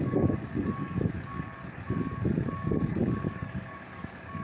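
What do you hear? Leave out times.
Warning beeper of a self-propelled boat hoist sounding a steady, evenly spaced beep, over a loud, gusty low rumble.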